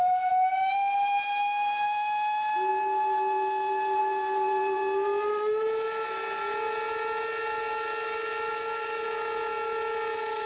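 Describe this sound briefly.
Two steam locomotive whistles blowing together in a long, loud sustained blast. One whistle starts first and rises slightly in pitch.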